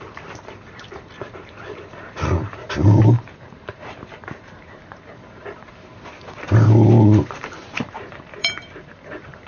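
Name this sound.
pet growl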